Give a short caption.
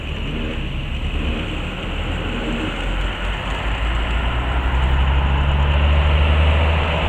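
Cessna 208B Grand Caravan's single Pratt & Whitney PT6A turboprop and propeller, rolling out on the runway after landing.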